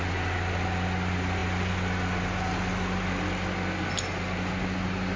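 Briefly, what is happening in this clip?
Tractor diesel engine running under varying load while it levels a silage clamp with a rear buckrake; the engine note shifts several times as it climbs and works.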